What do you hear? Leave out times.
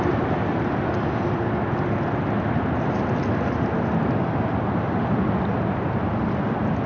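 Steady rush of wind and water at the harbour shore.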